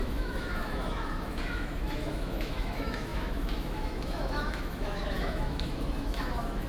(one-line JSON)
{"title": "Carrefour TanXin Store, New Taipei City - In supermarkets", "date": "2016-03-11 21:19:00", "description": "In supermarkets\nBinaural recordings\nSony PCM D100+ Soundman OKM II", "latitude": "25.19", "longitude": "121.44", "altitude": "32", "timezone": "Asia/Taipei"}